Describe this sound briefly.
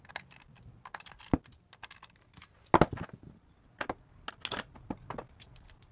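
Clicks, knocks and scrapes of a guitar effects pedal being reassembled by hand: the back plate is fitted to the enclosure and its screws are driven in with a screwdriver, heard as two stretches of fast rasping, with a few sharp knocks as the metal box is set down and handled.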